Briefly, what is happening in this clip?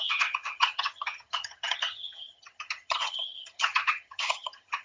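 Typing on a computer keyboard.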